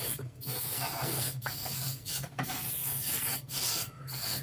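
Aerosol can of antibiotic spray hissing in about four bursts of varying length, sprayed onto an open wing wound to keep it from getting infected.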